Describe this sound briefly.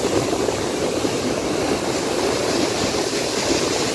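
Ocean surf breaking on a beach.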